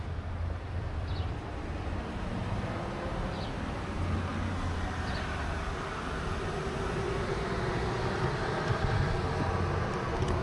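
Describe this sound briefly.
City street traffic: cars and other vehicles running past with a steady low rumble.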